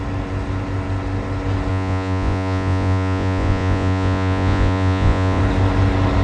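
Soft, steady sizzle of sliced beetroot and eggplant frying in a stainless steel pan, over a constant low electrical hum, growing slightly louder.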